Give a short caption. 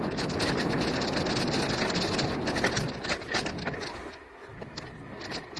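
Mountain bike ride down a dirt forest singletrack: wind on the camera microphone and tyres rolling over the trail, with the bike and camera mount rattling over bumps.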